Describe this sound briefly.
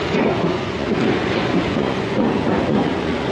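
Low rumbling noise of motorcycles and scooters moving slowly onto a vehicle ferry's deck, heard from a helmet camera.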